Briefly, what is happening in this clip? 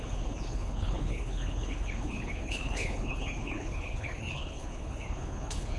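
Many small birds chirping and twittering in irregular bursts over a steady low rumble.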